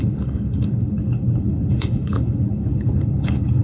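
Light plastic clicks and ticks from photocards and clear plastic binder sleeves being handled, a few scattered sharp ticks over a faint low hum.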